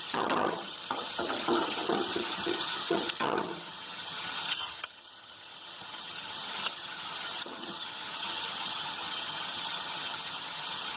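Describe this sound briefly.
Chopped onions, tomatoes and green chillies sizzling in oil in a metal kadai as spice powders are stirred in. A metal spatula scrapes and knocks against the pan.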